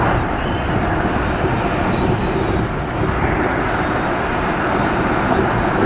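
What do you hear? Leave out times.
Steady road and engine noise of a moving vehicle in city traffic, heard from on board.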